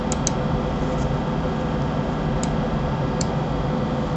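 Computer mouse clicking: a quick pair of clicks just after the start, then three single clicks spread over the next few seconds, over a faint steady hum.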